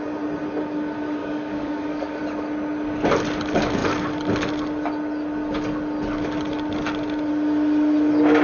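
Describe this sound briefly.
Tatra T6A5 tram heard from the driver's cab: a steady electric hum over the running noise of the wheels on the rails.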